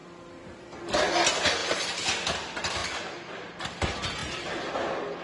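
550 tiger-head (alligator) hydraulic scrap shear closing on a load of scrap metal: loud crunching and cracking of crushed, cut metal for about four seconds, with one sharp crack past the middle. The steady hum of the hydraulic power unit runs underneath.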